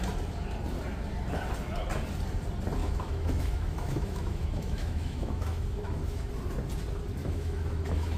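Footsteps on a hard floor, irregular clicks over a steady low hum.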